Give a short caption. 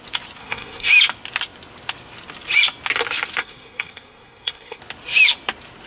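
Corded electric drill driving 1-inch screws into a plywood floor panel.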